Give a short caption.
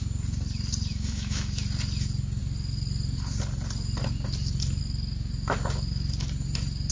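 Sparse light clicks, taps and rustles.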